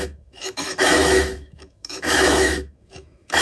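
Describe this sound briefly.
Round chainsaw file being pushed by hand through a chain's cutter tooth, a rhythm of rasping strokes.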